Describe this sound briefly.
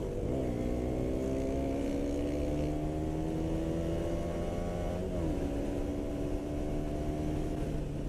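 2017 KTM Duke 125's single-cylinder four-stroke engine on its stock exhaust, accelerating under way, with wind noise.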